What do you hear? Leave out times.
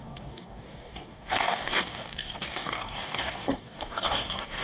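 Wet clay-and-straw daub being slapped and pressed by hand onto a wattle wall.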